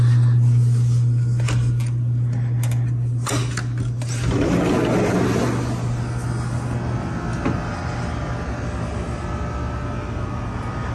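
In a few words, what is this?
sliding door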